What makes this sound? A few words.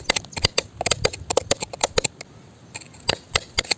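digging stick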